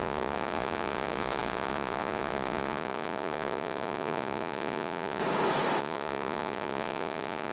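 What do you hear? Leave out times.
Air Canada jet airliner's engines running at taxi power as it rolls past: a steady, loud rushing noise with a high whine over it.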